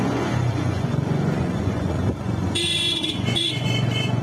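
Motorcycle engine running steadily on the move, with a vehicle horn sounding twice in quick succession about three seconds in, each blast under a second.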